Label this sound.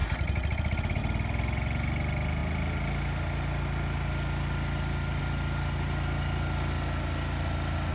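welder engine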